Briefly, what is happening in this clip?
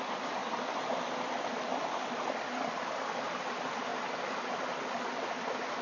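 Waterfall and stream.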